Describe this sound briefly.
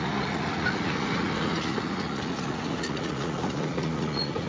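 Caterpillar D6 bulldozer's diesel engine running as the crawler drives, its steel tracks clattering.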